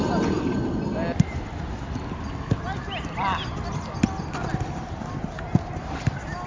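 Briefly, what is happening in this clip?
Footballs being kicked on artificial turf: a dozen or so sharp, irregular thuds of boot on ball, with short shouts from young players in between.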